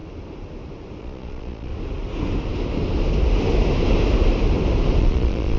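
Sea waves washing and breaking against a breakwater, with wind buffeting the microphone as a low rumble. The wash swells about two seconds in and is loudest in the second half.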